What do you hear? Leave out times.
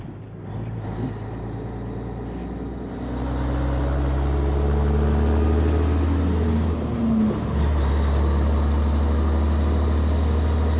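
Caterpillar diesel of a 1984 Peterbilt 362 cabover running through straight stacks.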